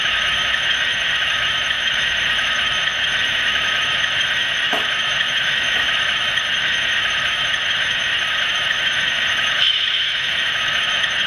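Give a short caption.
00 gauge model train's mechanical running noise: a steady hiss and whir.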